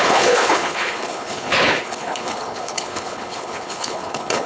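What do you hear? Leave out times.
A metal stirring knife scraping and knocking against a stainless steel pot of thick, boiling sodium silicate.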